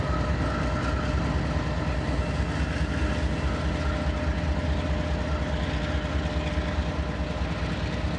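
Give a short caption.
Two CN diesel-electric freight locomotives running as the train moves slowly, with a steady whine over the engine rumble.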